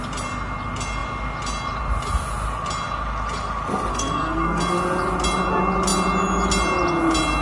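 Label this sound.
level crossing bell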